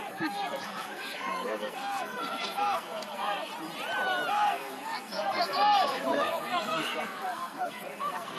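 Many overlapping voices talking and calling out at once, with no single speaker standing out; a little louder about six seconds in.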